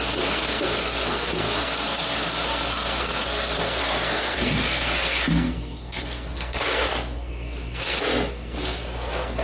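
Tap water running steadily from a hose into a plastic basin, an even hiss that cuts off suddenly a little past halfway. After it, several short splashes and sloshes of water as the wet cat moves in and climbs out of the washing basin.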